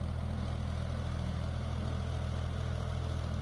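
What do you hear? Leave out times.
Fiat 480 tractor's three-cylinder diesel engine running steadily under load while pulling a tine cultivator through ploughed soil, a steady low drone.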